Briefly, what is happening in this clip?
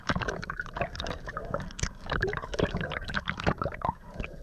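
Muffled underwater sound picked up through a camera housing: many irregular clicks and crackles over a low water rumble.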